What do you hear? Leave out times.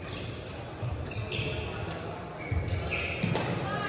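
Badminton doubles rally in a large indoor hall: several sharp hits of rackets on the shuttlecock and players' footfalls on the court, over people's voices echoing in the hall.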